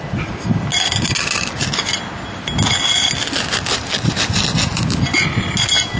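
Hand digger chopping and scraping into dry, gritty soil. A rapid run of scrapes and short clinks begins about half a second in.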